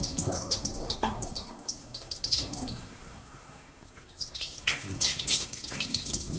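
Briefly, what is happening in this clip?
Water running from a gooseneck tap into a stainless-steel scrub sink, splashing over hands and forearms as they are rinsed of scrub soap. The splashing rises and falls as the arms move under the stream.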